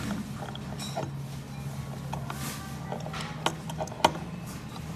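Wooden pen box being opened by hand, giving a few light wooden clicks and knocks, the sharpest about four seconds in.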